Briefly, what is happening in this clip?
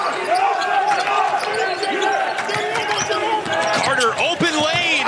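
Basketball being dribbled on a hardwood court, a run of repeated bounces, with voices in the arena behind it.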